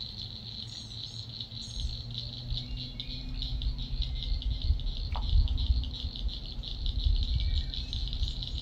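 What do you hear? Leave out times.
Insects trilling steadily in a high, fast-pulsing chorus, with a low rumble underneath.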